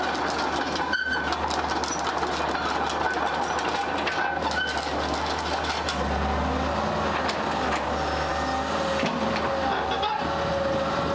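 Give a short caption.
Hitachi hydraulic excavator's diesel engine running steadily under load while the machine swings and travels, with clanking and clatter from its steel tracks and undercarriage.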